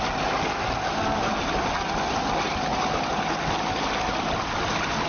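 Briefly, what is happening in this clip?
Sailboat's inboard diesel engine running steadily while motoring, with a dense, steady hiss of wind and water over it.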